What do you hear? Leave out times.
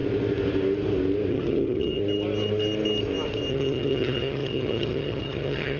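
City street traffic and a steady low rumble of wind and jostling on a chest-mounted action camera while jogging.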